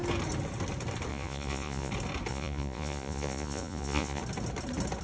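Shopping cart being pushed across a hard store floor, its wheels and frame rattling steadily.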